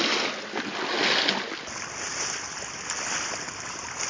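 Legs in waders sloshing through shallow sea water, two splashing steps about a second apart. Then, from about two seconds in, a steady underwater hiss of rushing bubbles.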